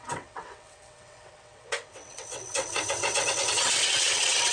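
A couple of light knocks, then a sharp click about two seconds in as the wood lathe starts. A rising machine whine follows, and near the end a loud steady hiss as the Veritas dowel maker shaves the spinning blank into a 3/8-inch dowel.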